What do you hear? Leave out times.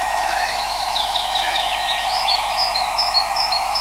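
A radio-tracking receiver gives a steady static hiss with no transmitter beeps: no signal from the wolves' radio collars. Small birds sing over it in short, high, repeated chirps.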